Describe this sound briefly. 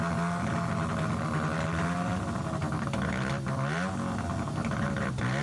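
A Norton café-racer motorcycle's engine running at idle and repeatedly blipped on the throttle. Each rev rises and falls in pitch, about a dozen times, with the steady idle between.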